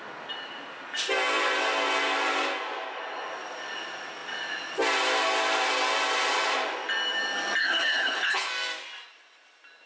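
Union Pacific SD70ACe diesel locomotive's air horn blowing loud blasts as the train approaches: two long ones, then shorter ones, over the low rumble of the train.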